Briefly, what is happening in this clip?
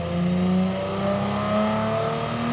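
Audi RS4 B9's 2.9-litre twin-turbo V6, fitted with TTE720 hybrid turbochargers, pulling at full throttle on a chassis dyno.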